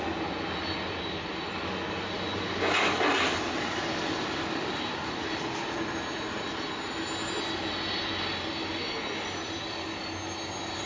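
Boeing 767 jet engines at taxi power, a steady rumble and hum with a faint high whine that slowly rises in pitch from about halfway on. About two and a half seconds in, a brief loud double rush of noise, two peaks close together, stands out over it.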